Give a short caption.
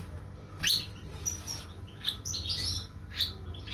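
Young lovebird chick giving many short, high chirps.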